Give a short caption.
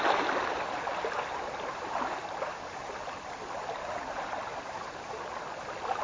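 Shallow forest stream running over a rocky riffle: a steady rush of water that swells louder a few times.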